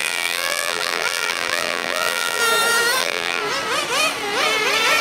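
1/10-scale radio-controlled touring cars racing: their motors whine in overlapping high-pitched tones that rise and fall in pitch as the cars speed up and slow down through the corners.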